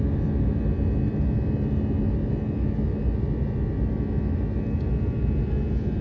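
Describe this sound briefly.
Jet airliner cabin noise heard from a window seat beside the turbofan engine during the climb after takeoff: a steady, loud rumble with several steady whining tones on top.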